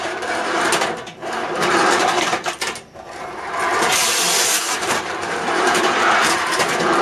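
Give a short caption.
Clockwork spring motors of Technofix tin wind-up buses whirring as they run along the toy's tin track.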